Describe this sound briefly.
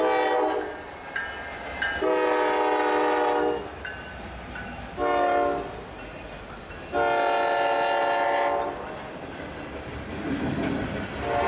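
Norfolk Southern diesel locomotive's multi-chime air horn blowing a series of long and short blasts, typical of a train sounding for a grade crossing.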